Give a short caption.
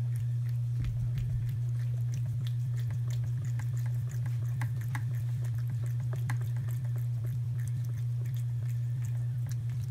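A cat chewing and licking wet canned food from an open tin.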